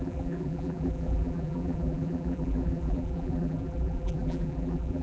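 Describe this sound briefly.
Steady cabin drone of a twin-engine jet airliner on its landing approach: turbofan engine and airflow noise heard from a window seat over the wing, with a faint steady hum running through it.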